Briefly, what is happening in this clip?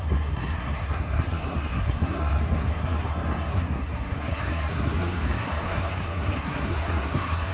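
Jet engines of a Boeing C-17 Globemaster III, four Pratt & Whitney F117 turbofans, running steadily at low taxi power close by, with a faint turbine whine over the jet noise. Wind buffets the microphone with a low rumble.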